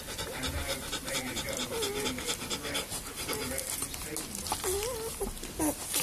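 Five-day-old Northern Inuit wolfdog puppies making short, wavering squeaks and snuffles while suckling from their mother, a call every second or so. A brief burst of noise comes near the end.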